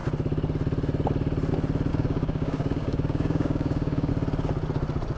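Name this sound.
motorcycle engine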